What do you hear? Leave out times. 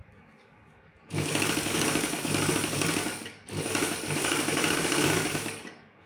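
Domestic sewing machine stitching in three runs.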